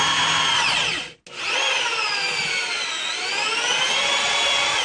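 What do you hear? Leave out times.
Electric drill whining at a steady speed as it spins a wooden stick through a sharpened nut held in a vise, shaving it into a round dowel.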